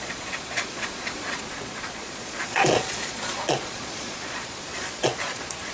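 Light clicks and taps of a paintbrush and painting gear handled on a watercolour palette and work table: a run of small irregular clicks, then three louder knocks about two and a half, three and a half and five seconds in.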